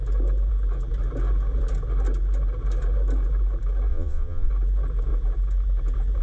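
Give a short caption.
Toyota four-wheel-drive driving slowly over a rough lava track: a steady low rumble of engine and tyres with constant rattling and clattering from the bumpy ground.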